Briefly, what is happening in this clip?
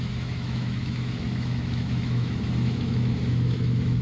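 Steady splashing of a pond's spray fountain.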